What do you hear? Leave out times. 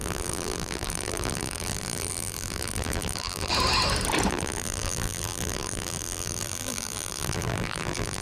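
A fishing reel being cranked, its gears giving a fast mechanical ticking.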